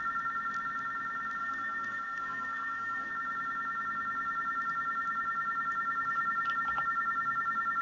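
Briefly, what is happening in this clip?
RTTY data signal from an NTX2 radio transmitter keyed by an Arduino, heard through a radio receiver: two steady tones a few hundred hertz apart, switching rapidly back and forth in a fast, even warble.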